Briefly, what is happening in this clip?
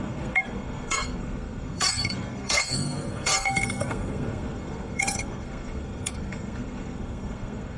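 Light metallic clinks as a steel circlip and pin are handled against the steel plates of a reclaimer chain link.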